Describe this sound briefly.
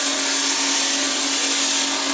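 Water-cooled diamond-blade stone saws cutting marble slabs: a steady, loud, high-pitched grinding noise.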